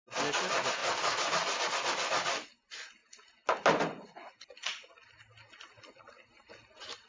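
Brass wire brush scrubbing bare aluminum panel in quick back-and-forth strokes for about two seconds, cleaning the spot before a stud pin is welded on. A loud thud follows about three and a half seconds in, then a few light knocks.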